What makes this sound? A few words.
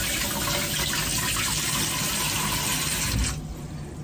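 water tap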